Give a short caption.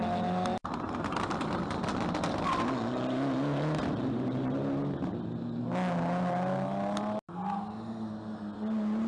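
Rally car engines revving and accelerating past, loud and close, the pitch rising and falling again and again across several short clips cut one after another.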